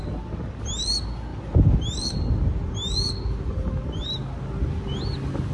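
Nestling crested goshawk calling: six high-pitched notes, each rising then falling, about one a second and getting fainter toward the end. These are a hungry eyass's food-begging calls. A dull thump comes about one and a half seconds in.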